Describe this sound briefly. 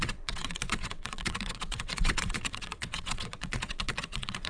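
Fast typing on a DAS Keyboard Professional for Mac with Cherry MX Brown tactile mechanical switches: a rapid, unbroken run of keystroke clicks.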